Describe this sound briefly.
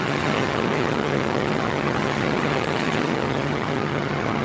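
Surf on a sandy beach.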